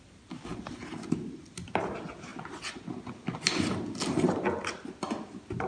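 Irregular rustling with light plastic clicks and small knocks as spare drone propellers in a cloth pouch and a cable are handled and set down on a wooden table.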